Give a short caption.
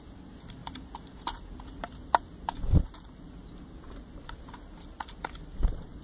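Eurasian nuthatch pecking at oat flakes in a plastic feeding bowl: irregular sharp taps and clicks of its bill.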